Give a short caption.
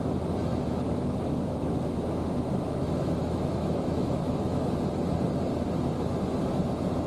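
Steady cabin noise of a jet airliner climbing after takeoff: engine and airflow noise, even and unbroken, heard from inside the passenger cabin.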